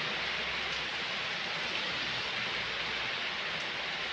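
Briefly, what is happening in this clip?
Heavy rain pouring steadily onto waterlogged ground and pavement, a dense, even hiss.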